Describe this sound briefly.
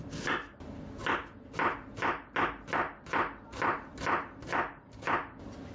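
Chef's knife chopping onion and spinach on a wooden cutting board.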